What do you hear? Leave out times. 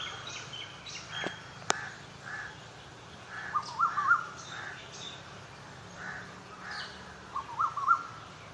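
Morning birds calling.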